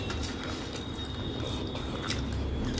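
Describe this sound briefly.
Fingers squishing and mixing aloo dum (potato curry) in a glass bowl, with many small soft clicks, along with quiet chewing.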